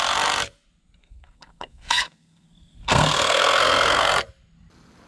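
Cordless drill driving exterior wood screws into a 2x4: two bursts of about a second each, the second starting about halfway through, with a few light ticks between them.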